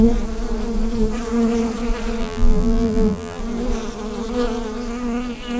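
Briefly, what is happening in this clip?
A honeybee hive buzzing.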